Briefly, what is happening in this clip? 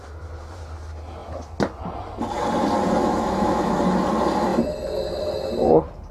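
LG F1029SDR washing machine's direct-drive inverter motor trying to turn the drum and jamming.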